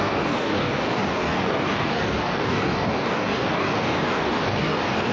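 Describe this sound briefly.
Steady rush of whitewater rapids, churning water pouring over and around boulders.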